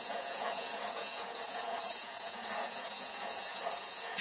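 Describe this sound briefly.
The small AC servo motor and gear train of a Sperry aircraft gyro amplifier base run in short whirring, rasping bursts as the servo loop drives its synchro transmitters to follow a hand-turned synchro transmitter.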